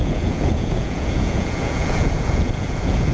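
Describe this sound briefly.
Motorcycle engine running at a steady road speed, heard under heavy wind rumble on the microphone.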